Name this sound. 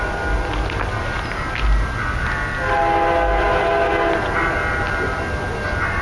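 train horn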